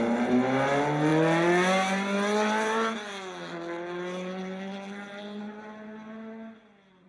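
Car engine accelerating, its pitch climbing for about three and a half seconds. Then it drops at a gear change and runs on more quietly before fading out near the end.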